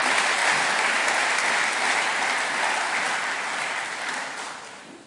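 Audience applauding in a hall, steady, then dying away over the last second or so.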